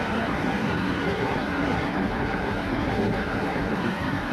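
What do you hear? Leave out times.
A car driving along, with steady road and tyre noise and engine hum.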